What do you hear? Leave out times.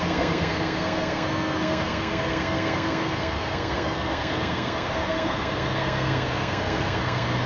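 Diesel engine of a CAT 6020B hydraulic mining excavator running steadily as the machine works, swinging its bucket over a haul truck.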